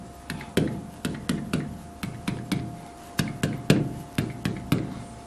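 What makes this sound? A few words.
pen on whiteboard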